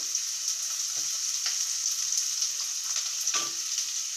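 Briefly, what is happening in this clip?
Chopped onions sizzling steadily in hot oil in a nonstick kadai, with frequent small taps and scrapes from a wooden spatula stirring them. The sizzle eases slightly over time.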